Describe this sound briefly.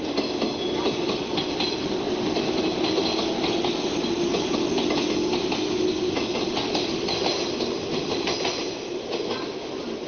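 JNR 113-series electric train rolling slowly past, its wheels clicking over rail joints and points.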